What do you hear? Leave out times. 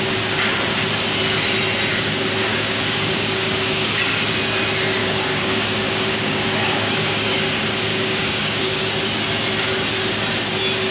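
Robotic arc welder welding chain.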